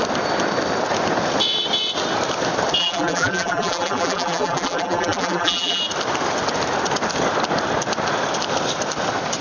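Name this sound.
vehicle horn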